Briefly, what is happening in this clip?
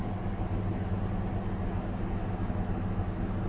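Steady low electrical hum from a 1985 Thyssen hydraulic elevator controller's equipment, an even drone with a faint hiss over it and no change.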